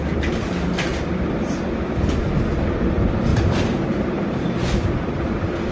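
Plastic and foam packing wrap rustling and crinkling in short, sharp crackles as it is pulled off a new bicycle frame, over a steady background rumble. A low thump comes near the end.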